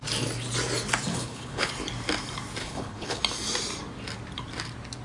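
A man chewing a mouthful of taco close to the microphone: faint, irregular soft mouth clicks and smacks.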